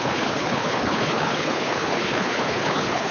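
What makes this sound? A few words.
floodwater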